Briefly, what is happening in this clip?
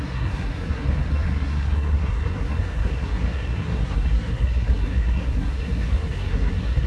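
Diesel engine of a truck-mounted telescopic mobile crane running steadily under load while it hoists a heavy steel girder: a low rumble with a steady higher whine over it.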